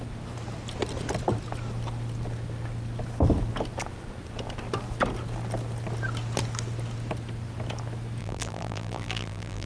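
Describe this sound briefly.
Water lapping against a kayak hull.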